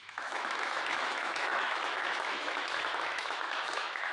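Audience applauding: many hands clapping at once, starting abruptly and holding steady.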